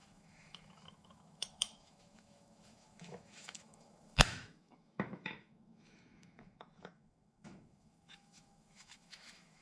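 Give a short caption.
Steel stamps and a hammer being handled: scattered light clicks and knocks.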